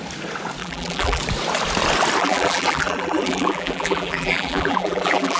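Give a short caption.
Small waves lapping and washing against a gravelly, shell-strewn shoreline.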